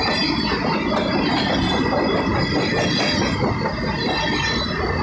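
Covered hopper cars of a freight train rolling past close by: a loud, steady rumble of steel wheels on rail, with thin, steady, high-pitched wheel squeal over it.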